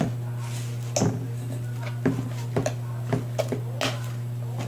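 Hands kneading sticky slime in a stainless steel mixing bowl: a scattered series of short, sharp clicks and pops, about nine over a few seconds, with a steady low hum underneath.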